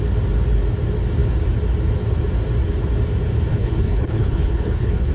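Steady cockpit noise of a Learjet 60XR on short final: an even rush of air with a low rumble beneath it and a faint steady hum, unchanging throughout.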